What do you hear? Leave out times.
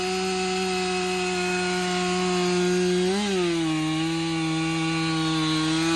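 Two-stroke Stihl chainsaw revved in a few short blips.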